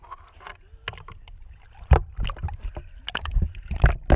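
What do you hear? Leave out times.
Sea water splashing and sloshing against a camera held at the surface, with irregular sharp slaps of water on the housing.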